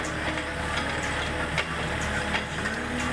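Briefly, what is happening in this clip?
Yanmar-powered excavator's diesel engine running steadily, with scattered sharp clicks over it.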